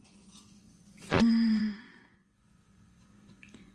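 A sharp click about a second in, followed straight away by a short hummed vocal sound from a woman's voice lasting about half a second; otherwise near silence.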